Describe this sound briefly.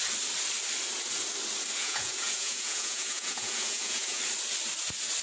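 Thin strips of beef sizzling in a hot wok as they are stirred and separated with a spatula, a steady hiss with a few light knocks of the spatula; the meat is just starting to change colour.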